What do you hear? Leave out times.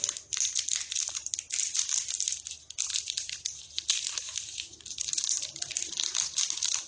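Amul dark chocolate bar's wrapper being opened by hand: dense, irregular crinkling and rustling of the card pack and the paper and foil inside, with small tearing sounds.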